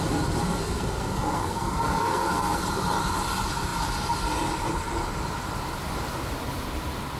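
A steam train of a GWR 6400-class pannier tank locomotive and two Mark 1 coaches pulling away, its low rumble slowly fading as it recedes, with a thin high ring partway through.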